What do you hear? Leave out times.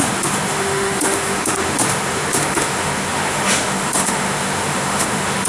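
Computer keyboard being typed on: about a dozen sharp key clicks at uneven intervals as a password is entered, over a faint steady hum.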